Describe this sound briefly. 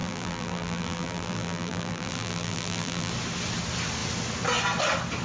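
Chicken stir-frying in a wok on a restaurant wok range: a metal ladle and spatula clank and scrape against the wok amid sizzling, many times, over a steady low hum.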